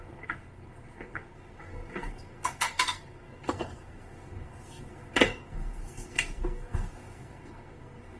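Scattered light plastic clicks and taps from handling a plastic film developing tank and its red lid in a sink tray. A quick run of clicks comes about two and a half seconds in, and the loudest knock a little past halfway.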